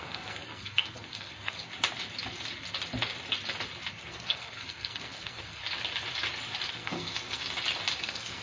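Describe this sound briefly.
Flour-dusted, spice-braised chicken pieces frying in hot oil in a steel wok: a steady sizzle thick with small crackling pops, swelling louder several times.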